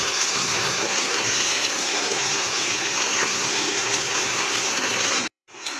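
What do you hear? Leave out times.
Mutton curry with potatoes simmering in a kadai, a steady bubbling hiss, with a few knocks and scrapes of a spatula against the pan as it is stirred.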